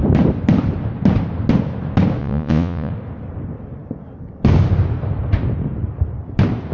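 Aerial firework shells bursting in quick succession, about two bangs a second, each followed by an echoing tail. After a short lull, a louder burst comes about four and a half seconds in, followed by a couple more.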